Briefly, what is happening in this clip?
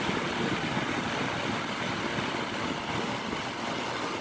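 Climate Keeper desk fan running on high: a steady rushing of blades and moving air.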